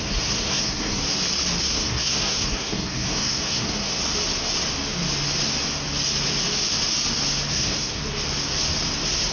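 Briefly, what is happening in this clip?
Clear plastic bag rustling and crinkling in irregular bursts as clothes are stuffed into it and its sides are gripped and pulled.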